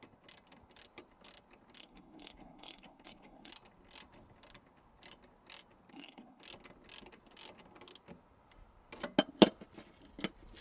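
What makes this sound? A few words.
ratchet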